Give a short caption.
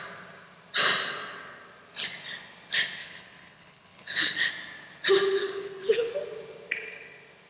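A person's heavy, ragged breathing.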